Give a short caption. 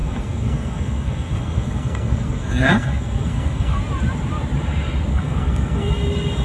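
Road and engine rumble of a car driving down a hill road, heard from inside the cabin, steady and slowly growing louder.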